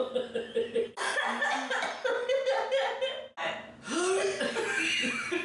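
Two women laughing hard, in loud breathless fits with no words, and a short pause about two thirds of the way through.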